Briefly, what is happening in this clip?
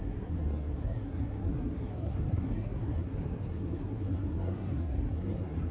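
Steady low rumble of a car driving at speed through a road tunnel, heard from inside the cabin: tyre and engine noise.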